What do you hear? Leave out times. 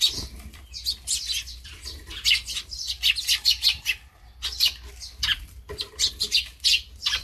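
A flock of Eurasian tree sparrows chirping continuously in quick runs of short chirps with brief pauses, with a few soft flutters of wings as birds land and take off.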